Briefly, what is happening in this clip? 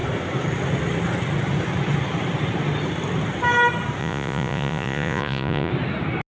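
Steady street traffic noise.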